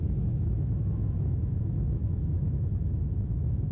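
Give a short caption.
Boeing 777's twin jet engines at takeoff thrust during the takeoff roll, heard from inside the cabin as a loud, steady low rumble.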